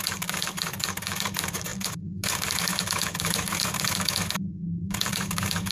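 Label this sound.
typewriter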